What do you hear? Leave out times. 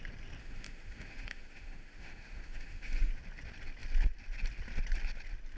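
Giant Reign full-suspension mountain bike ridden fast on a dirt trail. Tyre noise on the dirt and a low rumble run under a constant clatter of clicks and rattles as the bike hits bumps.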